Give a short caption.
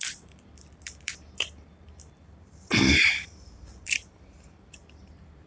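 Close-up eating of crab legs: scattered sharp cracks and snaps of shell with wet chewing and sucking.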